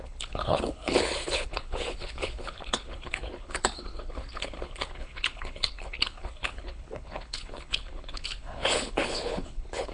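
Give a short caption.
Close-miked eating: chewing and mouth sounds as spoonfuls of rice in broth are eaten, with three louder bursts spread through.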